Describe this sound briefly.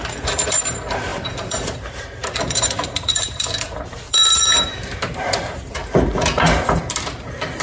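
Steel chain clinking and rattling as it is unwrapped by hand from a truck's front coil spring and lower control arm.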